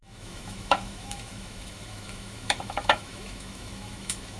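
Potato-and-chicken patties shallow-frying in hot oil in a nonstick pan: a steady sizzle with sharp clicks now and then, and a quick run of them about three seconds in.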